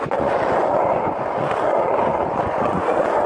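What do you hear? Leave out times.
Skateboard wheels rolling over concrete, a continuous rumble broken by a few sharp clacks of the board.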